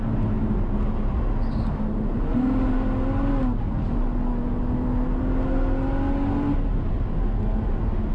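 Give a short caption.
Car engine under load on a race track, its pitch climbing in long, slow pulls and dropping back a few times, over a heavy, steady low rumble.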